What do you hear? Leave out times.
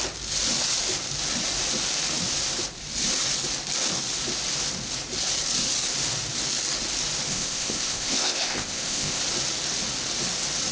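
Heavy rain on a moving vehicle, heard from inside the cabin: a steady hiss of rain and spray with a low rumble beneath.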